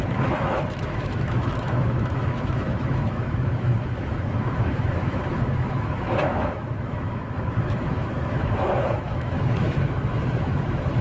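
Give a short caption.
Steady engine and tyre noise heard inside a car cruising on a highway, with several brief rushes as oncoming trucks pass.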